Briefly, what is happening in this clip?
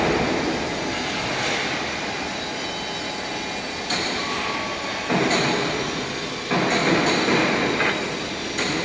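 Continuous machinery noise on a steel fabrication shop floor.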